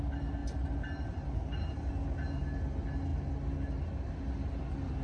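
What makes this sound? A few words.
diesel locomotive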